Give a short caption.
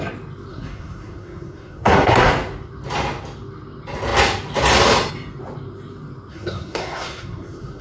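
Metal spoon scraping and knocking against a stainless steel strainer and pot in about a dozen separate short clatters, as drained parboiled rice is spooned into the pot.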